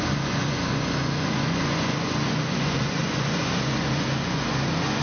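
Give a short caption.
Riding lawn mower engines running steadily at racing speed.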